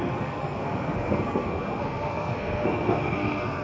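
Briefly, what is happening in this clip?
Stadler FLIRT3 electric multiple unit (PKP Intercity ED160) rolling past, with wheels clicking over rail joints.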